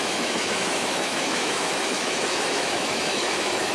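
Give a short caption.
Freight cars of a passing mixed freight train, gondolas, boxcars and tank cars, rolling by at close range: a steady noise of steel wheels running on the rails.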